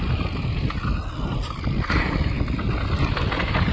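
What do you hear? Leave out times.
An e-mountain bike ridden down a rough trail: steady wind buffeting on the microphone and tyre rumble, with frequent knocks and rattles from the bike over the bumps.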